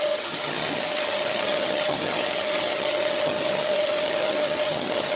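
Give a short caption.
Vacuum cleaner running steadily: a loud, even rushing hiss, strongest in the high register, with one steady tone humming inside it.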